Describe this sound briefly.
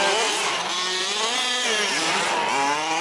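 Several 1/5-scale four-wheel-drive RC trucks' small two-stroke petrol engines revving up and down as they race, their overlapping notes rising and falling constantly.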